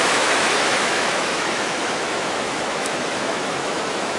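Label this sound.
waterfall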